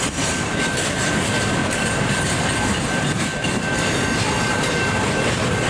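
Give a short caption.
A double-stack container freight train rolling past, its wheels rumbling steadily on the rails.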